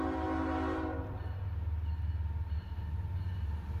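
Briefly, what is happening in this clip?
Horn of a CSX freight train's diesel locomotive sounding the grade-crossing signal as it approaches and passes: two long blasts, a short one.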